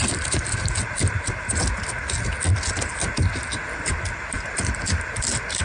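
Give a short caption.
Hands squeezing and kneading a lump of glossy slime, making irregular soft clicks, pops and crackles, a few of them louder.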